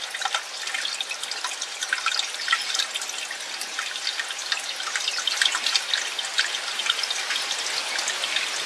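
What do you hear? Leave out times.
Water trickling and dripping: a steady hiss scattered with small ticks and splashes.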